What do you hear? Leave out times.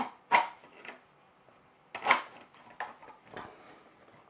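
An M12 steel rod being pushed through a 3D-printed plastic base and the parts being handled.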